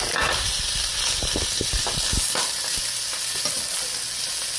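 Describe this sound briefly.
Whole papio (young trevally) frying in oil in a skillet, a steady sizzling hiss with fine crackling. A few louder pops stand out.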